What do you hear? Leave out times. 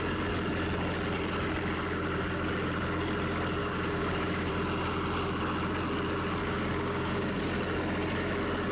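Farm tractor engine running at a steady throttle while raking hay, heard from the driver's seat.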